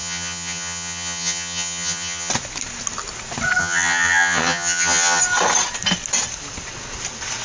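A rooster crows once, a long call starting about three and a half seconds in. Sharp clatter and knocks of dishes being handled in a plastic basin overlap it, the loudest knock coming just after the crow.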